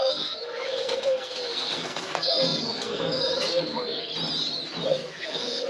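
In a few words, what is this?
pigeon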